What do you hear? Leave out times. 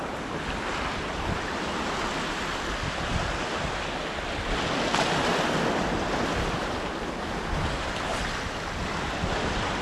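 Small sea waves washing and breaking against a rocky volcanic shoreline, with wind buffeting the microphone.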